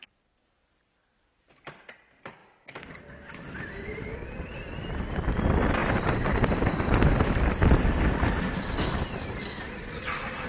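A few small clicks and knocks, then about three seconds in an indoor go-kart pulls away and speeds up, its engine note rising slowly in pitch, with wind rushing over the helmet-mounted microphone.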